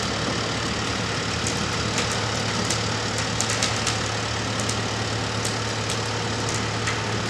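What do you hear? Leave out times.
A heavy equipment engine idling steadily.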